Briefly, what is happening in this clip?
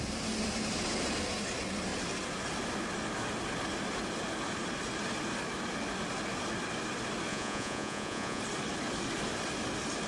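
Class 77 diesel-electric freight locomotive approaching.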